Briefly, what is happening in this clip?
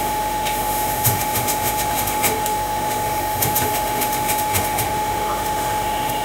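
A wad of cotton rubbed over a laptop motherboard around a freshly soldered chip, wiping off flux residue: faint, scattered scratchy ticks over a steady faint whine.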